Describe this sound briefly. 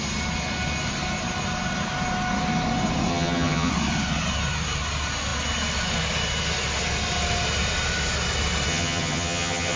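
Rover 1S60 gas turbine on a homemade garden tractor running steadily with a jet-like whine and rush.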